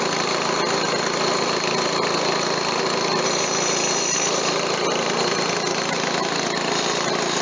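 Late-1960s Snapper rear-engine riding mower's 13.5 hp Briggs & Stratton engine running steadily.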